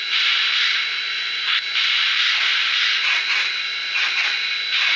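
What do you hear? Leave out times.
SoundTraxx Tsunami sound decoder in a Mantua HO-scale 2-6-6-2T logging tank locomotive, playing steam-locomotive sounds through the model's small onboard speaker.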